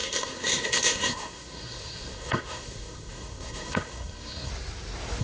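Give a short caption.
Small kitchen knife slicing button mushrooms on a wooden board.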